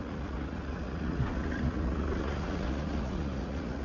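A motor vehicle's engine running close by, a steady low rumble, amid general street noise.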